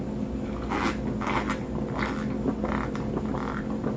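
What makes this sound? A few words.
drinking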